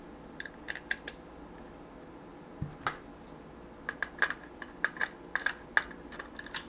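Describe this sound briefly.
A screw being driven by hand with a Milwaukee screwdriver to fasten two gangable steel switch boxes together, with faint, irregular metallic clicks and ticks of the screw, driver and sheet-steel boxes.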